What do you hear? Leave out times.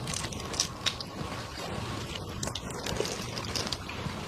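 Shell of a cooked shrimp being cracked and peeled off by hand, with scattered small crackling snaps and wet squishing from the sauce-soaked shell.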